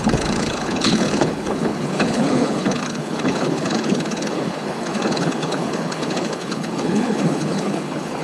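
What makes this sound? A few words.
wind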